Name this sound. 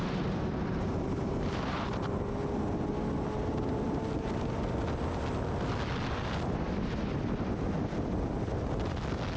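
motorcycle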